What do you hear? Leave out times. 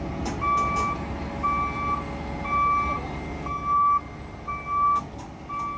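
The diesel engine of a tracked horizontal directional drill runs steadily as the machine is driven onto a step-deck trailer.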